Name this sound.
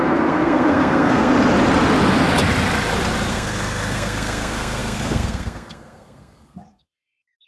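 car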